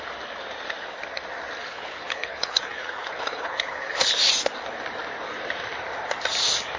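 HO-scale model train running on its track, heard up close from a camera riding along with it: a steady rushing rattle with scattered clicks, and two brief hissing scrapes about four and six and a half seconds in.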